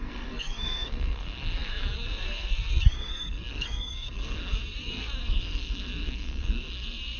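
Steady high-pitched chorus of insects with a pulsing, wavering texture. Three short calls, each rising in pitch, come about half a second in and twice more around two and a half and three and a half seconds in. A low rumble of wind runs underneath.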